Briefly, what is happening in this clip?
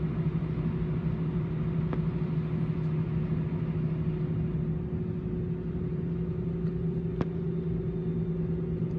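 Airbus A318's CFM56-5B engines at idle thrust while the airliner taxis, heard inside the cabin as a steady drone with a low hum and a higher steady tone above it.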